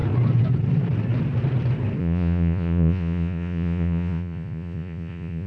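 Steady low rumble with a crackling hiss above it, dipping a little in level about four and a half seconds in.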